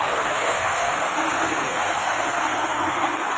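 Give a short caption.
Small rocky stream running, a steady rush of water spilling over stones.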